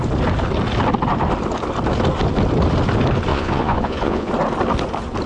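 Mountain bike descending a rocky trail: tyres crunching over loose stones with a constant rattle and clatter of the bike, under heavy wind rumble on the handlebar-mounted microphone.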